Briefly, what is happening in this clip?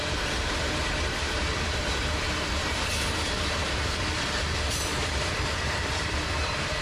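Covered hopper cars of a CSX freight train rolling past: a steady heavy rumble of steel wheels on rail, with a few sharp clicks.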